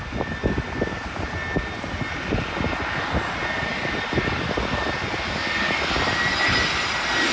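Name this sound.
jet airliner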